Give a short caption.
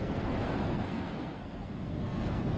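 Ocean surf breaking on a beach, with wind buffeting the microphone.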